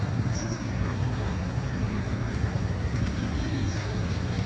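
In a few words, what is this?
bird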